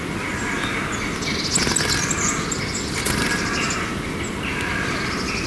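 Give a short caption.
Woodland birds calling and singing in short chirps and trills, over faint background hiss. A few sharp taps break in.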